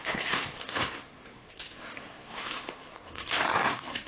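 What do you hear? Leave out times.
Plastic packaging crinkling and rustling as a tape-wrapped, bubble-wrapped parcel is handled and unwrapped by hand, in irregular bursts.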